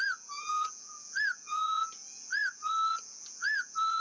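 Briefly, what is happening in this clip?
Steady high buzz of crickets and other insects.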